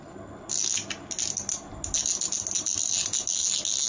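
Front drag knob of an Okuma Cedros CJ-45S spinning reel clicking rapidly as it is unscrewed to take off the spool. The clicking starts just under a second in, pauses briefly, then runs fast and nearly unbroken.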